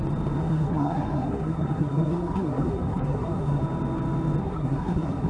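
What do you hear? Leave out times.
Steady cabin noise of an Airbus A320 taxiing: a low engine hum with a few steady whining tones.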